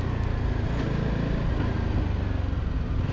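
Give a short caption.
CFMOTO 250SR's single-cylinder engine.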